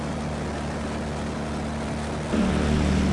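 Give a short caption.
Just Aircraft SuperSTOL light aircraft's propeller engine running steadily, heard from inside the cabin.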